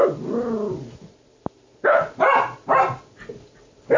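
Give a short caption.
Two small dogs, a long-haired dachshund and a merle-coated dog, playing rough over a toy.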